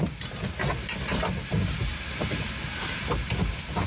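Plastic rear side trim panel of a Mitsubishi Pajero being tugged and handled against its retaining clips: a run of irregular knocks, clicks and rubbing.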